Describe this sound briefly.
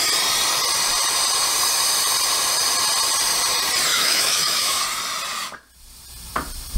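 Brazing torch flame hissing steadily while a copper refrigerant line joint on an evaporator coil is heated and brazed.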